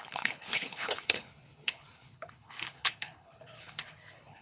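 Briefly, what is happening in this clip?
Scattered small clicks, taps and rustles of hand work on a motorcycle kickstart shaft as a new rubber oil seal is pushed over the splines and the strip of face-shield plastic guiding it is pulled out.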